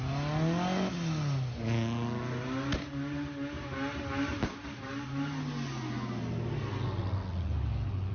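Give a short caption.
Car engine revving hard.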